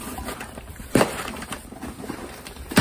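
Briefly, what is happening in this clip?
A mail-order package being opened and its contents handled: rustling with a few sharp knocks and taps.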